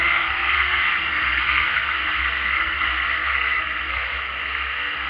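Arctic Cat ZRT 600 snowmobile running at speed: its three-cylinder two-stroke engine and track under a steady rush of noise, easing off slightly towards the end.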